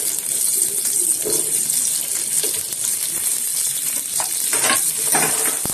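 Chopped onion sizzling in hot oil in a frying pan, a steady hiss. From about five seconds in, a spoon stirs through the pieces with short scraping strokes.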